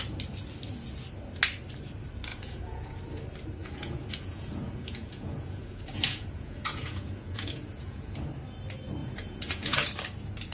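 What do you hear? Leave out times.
Paper wrapper of a butter block crinkling and crackling as it is peeled open and squeezed.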